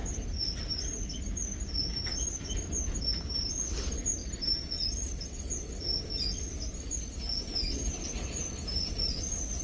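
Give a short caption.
Freight cars of a Norfolk Southern manifest train rolling past: a steady low rumble of wheels on rail, with a high-pitched squeal that repeats over and over.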